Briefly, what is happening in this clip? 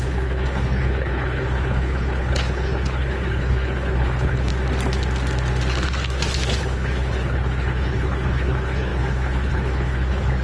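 Excavator's diesel engine running steadily under load.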